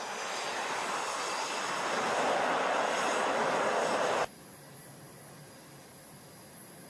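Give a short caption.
Aircraft engines on a carrier flight deck, in several cut-together shots.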